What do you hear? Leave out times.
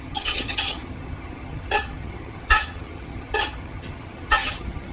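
Metal spoon clinking and scraping against a large stainless-steel pot and steel baking trays in irregular clinks, some ringing briefly, as filling is spooned onto stuffed eggplants and the trays are shifted. A steady low hum runs underneath.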